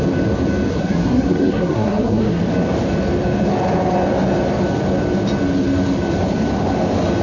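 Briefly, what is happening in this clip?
Ballast hopper cars of a freight train rolling past at a steady pace, wheels clattering over the rails with a constant rumble, and a thin steady high tone running over it.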